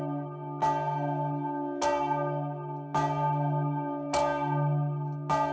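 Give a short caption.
The large church bell Maria, swung by hand with a rope, rung from right beneath it in the belfry.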